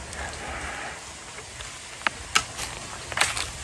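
Mostly quiet, with three faint, sharp clicks in the second half, the last two the loudest.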